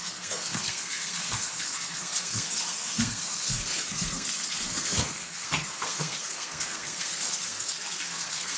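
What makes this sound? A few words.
water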